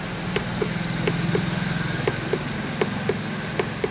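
A motor running with a steady low hum, with light regular clicks about four times a second.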